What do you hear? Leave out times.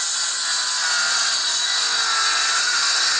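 Cordless circular saw cutting through plywood sheet.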